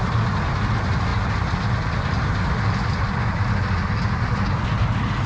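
John Deere S670 combine harvesting corn: a steady engine drone with the even rushing noise of the crop going through the machine.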